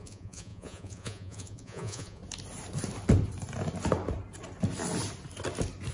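Cardboard box being handled and turned over on a wooden tabletop, with scraping and irregular knocks, the loudest about three seconds in.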